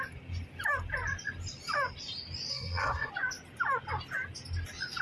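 Grey francolin calling: a series of short, falling call notes, about one or two a second, some in quick pairs. Fainter high chirps from small birds sound above them.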